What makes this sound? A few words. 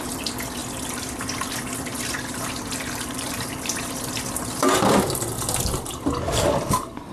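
water tap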